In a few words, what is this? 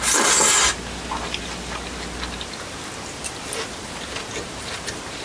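eating noodles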